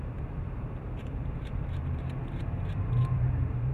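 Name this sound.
rumble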